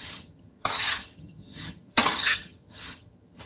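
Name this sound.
spatula scraping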